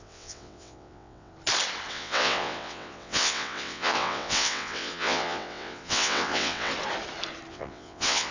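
Shotgun fired five times in quick succession, one to two seconds apart, each shot followed by a rolling echo.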